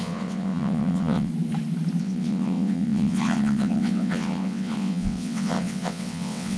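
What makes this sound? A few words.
boat engine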